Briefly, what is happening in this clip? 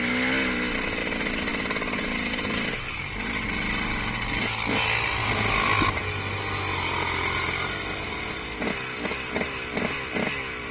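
Dirt bike engine being ridden on a sandy trail, its pitch rising and falling with the throttle.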